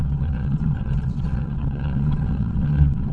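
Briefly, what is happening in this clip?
Steady wind rumble on a bike-mounted camera's microphone as the bicycle rides along a wet road.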